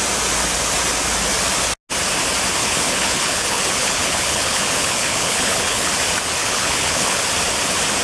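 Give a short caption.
Small creek waterfall pouring over a rock ledge into a pool: a steady rush of falling water.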